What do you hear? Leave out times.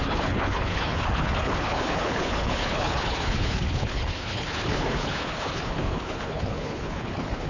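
Wind buffeting the microphone.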